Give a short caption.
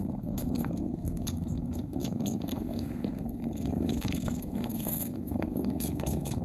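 Kittens purring steadily, a soft pulsing rumble, with many small wet clicks as they mouth a person's hand.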